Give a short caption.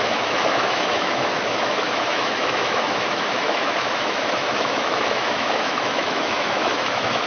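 Forest stream flowing: a steady, unbroken sound of running water.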